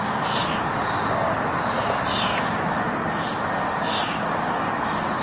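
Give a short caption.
Steady hum of distant city traffic.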